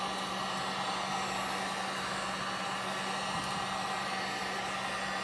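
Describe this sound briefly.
Heat gun running steadily, a rushing blow of hot air with a low hum.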